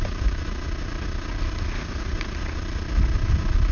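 Wind buffeting the microphone: a low, uneven rumble that swells louder about three seconds in.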